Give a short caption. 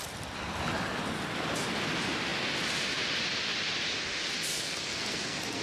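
Surf breaking and washing over a shingle beach.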